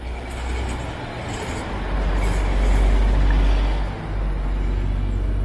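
Street traffic: a vehicle passing close by, a low rumble with road noise that swells to its loudest about two and a half seconds in, then eases off.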